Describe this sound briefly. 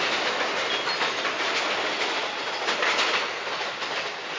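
E257 series electric express train running past on the rails, its wheels clattering over the rail joints.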